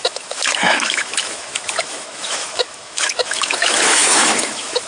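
A hand rinsing a freshly dug metal star badge in a muddy rainwater puddle: irregular splashing and sloshing of water, loudest about four seconds in.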